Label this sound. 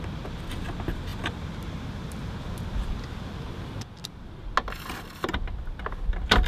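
ratchet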